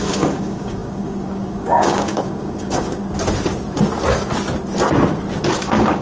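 Irregular knocks and clatter of tools and boxes being picked up, moved and set down, about eight in all, the sharpest a little past two thirds of the way through, over a faint steady hum.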